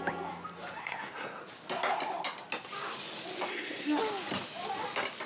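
Marinated beef (bulgogi) and vegetables sizzling in a frying pan as they are stir-fried, with a run of sharp clicks and scrapes of a utensil against the pan about halfway through. Brief wavering tones sound over it near the start and again about three-quarters of the way in.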